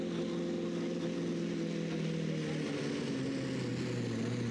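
Massey Ferguson pulling tractor's diesel engine running at full throttle while pulling a weight sled. Its pitch sinks from about three seconds in as the growing load drags the engine down, and it wavers near the end.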